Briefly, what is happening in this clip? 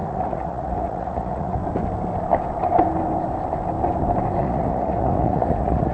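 Mountain bike riding down sandstone slickrock: a steady rumbling ride noise of tyres on rock and moving air.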